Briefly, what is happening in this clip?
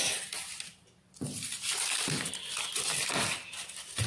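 Scissors snipping through brown pattern paper, with the paper rustling and crinkling in irregular bursts as the cut pieces are handled and laid flat.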